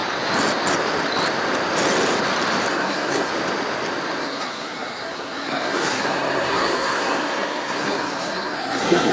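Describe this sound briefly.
An FPV model plane's motor and propeller whine steadily over airflow rushing past the onboard camera.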